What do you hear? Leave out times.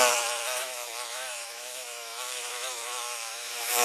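Many flies buzzing together in a dense, wavering drone.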